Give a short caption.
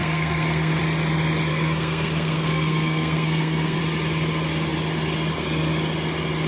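Kubota DC70 tracked combine harvester running steadily while harvesting rice: its diesel engine and threshing machinery make a constant, even drone with one strong low tone.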